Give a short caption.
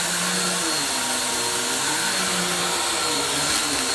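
Bagless upright vacuum cleaner running on carpet.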